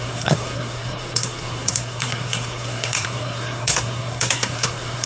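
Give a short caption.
Computer keyboard typing: irregular, separate keystroke clicks as a short word is keyed in, over a steady low hum.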